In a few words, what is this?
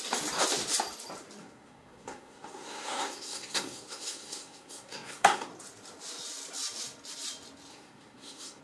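metal chain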